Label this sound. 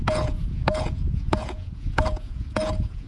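hand hoe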